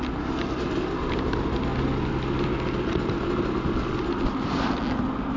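A Polaris two-stroke snowmobile engine idling steadily, with a few light knocks of handling in the background.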